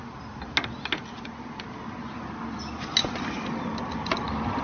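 A few light, sharp metal clicks and taps as the motorcycle's gear shift lever is handled and fitted onto the shift shaft, over a low steady background noise.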